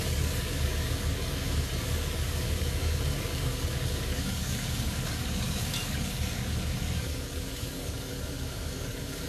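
Pork neck slices and kimchi sizzling in a hot frying pan while being stirred and turned, with a steady low rumble underneath.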